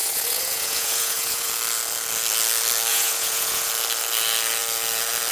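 Electric power tool motor running steadily with a high-pitched whine.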